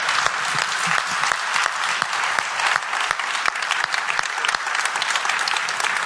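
Congregation applauding, with one person's loud, close claps standing out about three times a second until nearly five seconds in.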